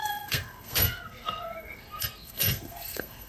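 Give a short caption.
Steel chisel and hammer knocking on a granite block, splitting and chipping the stone.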